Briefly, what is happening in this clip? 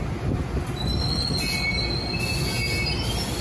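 NJ Transit Arrow III electric multiple unit rolling slowly past.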